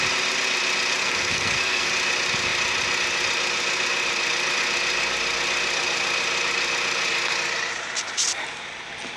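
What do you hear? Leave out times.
2011 Holden Captiva 5's 2.4-litre Ecotec four-cylinder petrol engine idling steadily, heard close up in the engine bay.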